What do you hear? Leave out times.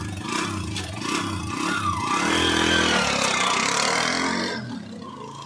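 TVS Victor GX motorcycle's freshly rebuilt 110 cc single-cylinder four-stroke engine running and revved in short pulses.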